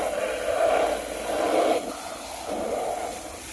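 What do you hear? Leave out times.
Garden hose spray nozzle jetting water onto plastic toys: a steady hiss of spray with water splashing and drumming on hollow plastic.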